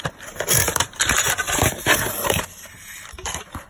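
Cardboard game box being opened by hand: the flaps scrape and rustle, with a few sharp clicks and knocks in the middle, the loudest about one and a half seconds in, then it goes quieter.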